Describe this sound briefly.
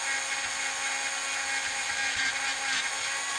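Cordless screwdriver running steadily, spinning a small bit inside the cloverleaf opening of a square steel die insert to clean it. It whines at several steady pitches.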